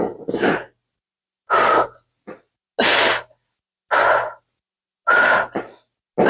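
A person breathing out hard in short, forceful puffs of air, about one every second, as during a set of exercise repetitions.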